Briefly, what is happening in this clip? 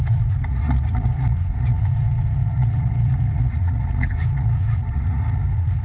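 Side-by-side UTV engine running as it is driven slowly over a rough dirt trail, heard from inside the open cab: a steady low drone that rises and falls with the throttle, with scattered small clicks and rattles.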